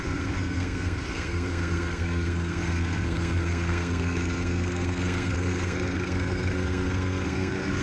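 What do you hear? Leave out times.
Motorcycle engine running steadily at highway cruising speed, with wind noise on the microphone.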